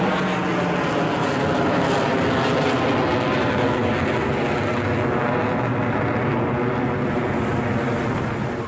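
Jet engines of a formation of jet aircraft flying overhead: a loud, continuous rushing roar with slowly sweeping pitch. It dips briefly near the end.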